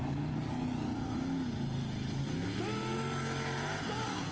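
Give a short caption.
A high-horsepower mud bog truck's engine running hard under throttle.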